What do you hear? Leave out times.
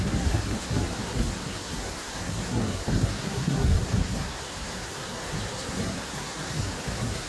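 Heavy rain falling steadily.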